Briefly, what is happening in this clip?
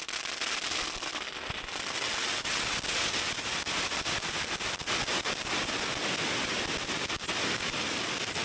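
Strings of firecrackers going off at close range.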